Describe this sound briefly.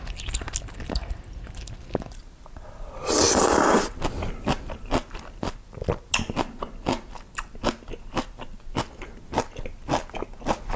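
Close-miked slurping of yeolmu naengmyeon noodles, three long slurps, with crunchy chewing and mouth clicks in between.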